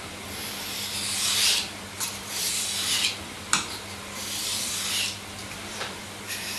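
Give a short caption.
Victorinox Swiss Army knife blade scraped back and forth by hand on a wet whetstone: quick, continuous rasping strokes while the bevel is ground.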